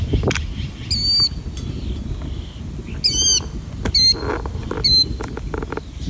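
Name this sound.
bird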